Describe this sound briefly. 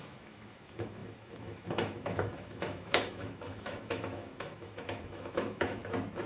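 Small screwdriver turning out a screw from the sheet-metal top cover of a pellet boiler.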